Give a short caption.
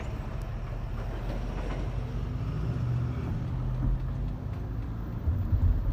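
Car engine and road noise heard from inside the cabin as the car moves off: a steady low rumble with a low engine hum.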